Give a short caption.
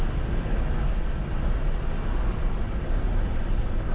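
Car driving at highway speed, heard from inside the cabin: a steady low rumble of tyres and engine.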